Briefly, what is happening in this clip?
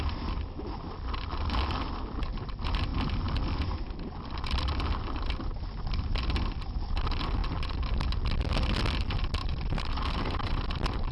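Snowboard riding down a piste, the board scraping over hard-packed snow, heard from a camera strapped to the rider's leg with heavy wind rumble on the microphone.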